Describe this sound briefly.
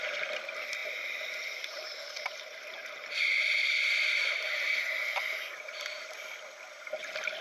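Scuba regulator breathing underwater.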